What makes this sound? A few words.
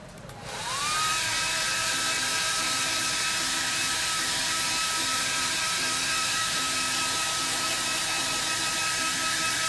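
hair dryer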